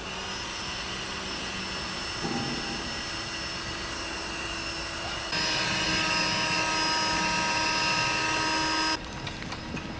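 Steady engine drone with several held tones. It grows louder about five and a half seconds in and drops back suddenly about eight and a half seconds in.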